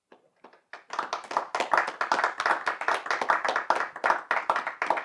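Applause: a few scattered claps, then dense steady clapping from about a second in.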